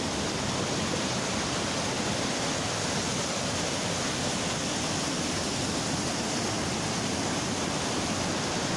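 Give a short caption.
Waterfall pouring over a wide rock ledge into whitewater, with the fast river running on below it: a loud, steady rush of water.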